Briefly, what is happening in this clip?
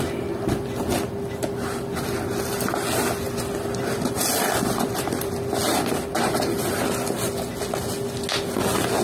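Plastic mail packaging being handled and torn open by hand, crinkling in scattered rustles and sharp crackles.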